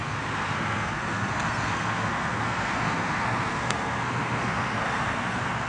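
Steady outdoor background noise with a low hum underneath, and one faint sharp click about four seconds in.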